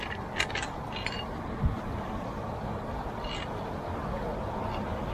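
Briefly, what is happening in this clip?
Scattered metallic clinks of via ferrata lanyard carabiners knocking against the steel safety cable and metal rungs, over a steady background rush.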